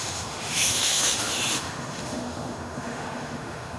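A brief rustle of dry fallen leaves underfoot about a second in, then faint quiet.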